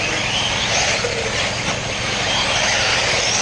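Several 1/8-scale electric RC buggies running on a dirt track: high-pitched motor whines rising and falling as they speed up and slow down, over a steady noisy bed, with one short click right at the start.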